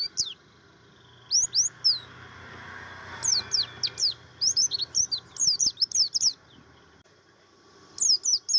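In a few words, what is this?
white-eye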